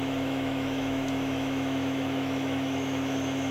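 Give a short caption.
Steady machine hum: one strong pitched tone over a lower drone, unchanging throughout.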